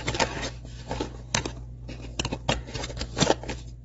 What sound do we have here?
Sound effects > Objects / House appliances
FOLYProp-Samsung Galaxy Smartphone Chinese Takeout Box, Open, Close Nicholas Judy TDC
A chinese takeout box opening and closing.
box, chinese, close, foley, open, Phone-recording, takeout